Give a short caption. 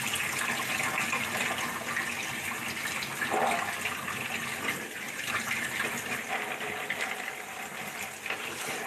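Water running steadily, as from a tap, with a few short knocks along the way.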